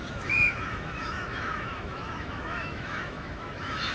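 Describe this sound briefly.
Many birds calling at once in a dense run of short, overlapping cries.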